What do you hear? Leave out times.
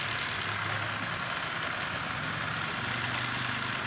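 Water jet from a hose spraying onto wet concrete, a steady hiss, over the steady low hum of a running motor.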